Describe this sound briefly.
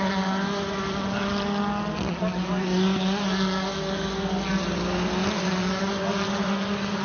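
British Touring Car Championship cars' 2.0-litre turbocharged four-cylinder engines racing past one after another, a continuous layered engine note.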